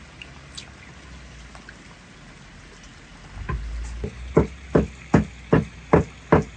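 Meat cleaver chopping raw meat on a wooden board, mincing it by hand: a steady run of about seven sharp chops, some two and a half a second, starting a little past halfway. Before that only faint small sounds, such as hands working berries in a basin of water.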